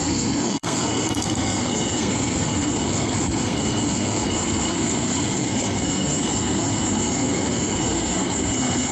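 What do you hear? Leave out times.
Handheld butane gas torch held against campfire wood, its flame giving a steady hiss, over a steady high chirping of crickets.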